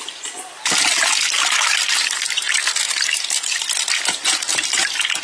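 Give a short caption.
A cleaver knocking through a green papaya onto a wooden board, with a few scattered knocks.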